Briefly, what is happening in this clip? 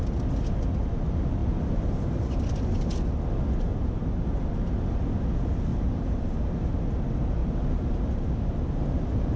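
Cab interior of a Renault Trucks T-range lorry on the move: a steady low drone of engine and road noise.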